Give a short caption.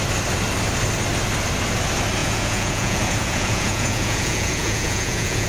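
Plasser FRM-85F track formation rehabilitation machine at work: its engines and conveyors running in a steady, loud mechanical drone with a constant low hum.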